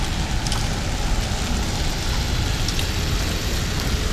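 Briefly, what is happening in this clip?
Steady rain falling on wet city pavement: an even hiss with scattered drip ticks.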